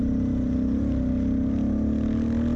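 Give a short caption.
Quad (ATV) engine running under way at a steady pitch.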